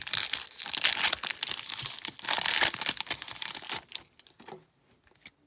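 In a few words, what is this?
card pack wrapper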